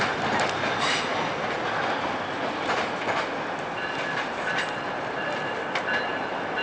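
Union Pearson Express diesel multiple unit's wheels clacking irregularly over the yard switches and rail joints. About halfway through, a thin wheel squeal at two pitches starts and comes and goes.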